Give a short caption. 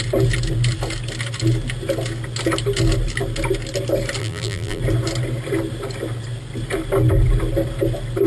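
A small motorboat's engine running steadily with an even, ticking hum, while short knocks and splashes of choppy water hit the hull.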